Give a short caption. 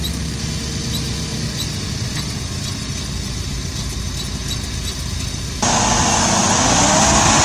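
Diesel engine of a Lindner transporter running under load to drive the slurry tank's lobe pump, with the steady rushing hiss of the slurry jet cannon spraying. The engine pitch drifts up and down slightly.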